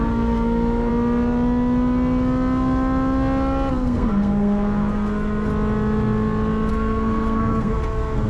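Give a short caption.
Toyota AE101's 4A-GE 20-valve 1.6-litre naturally aspirated four-cylinder at high revs on track, heard from inside the cabin.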